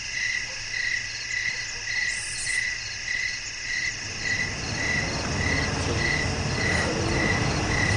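Crickets chirping in a steady, even rhythm of about two chirps a second.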